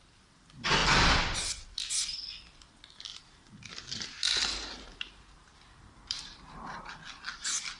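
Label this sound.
spray can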